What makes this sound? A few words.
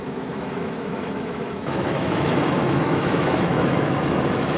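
propane burner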